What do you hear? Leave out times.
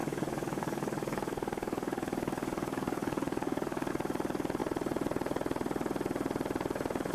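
Steady helicopter cabin noise: the turbine engine and rotor drone heard from inside the cabin, with a fast, even pulsing of the blades.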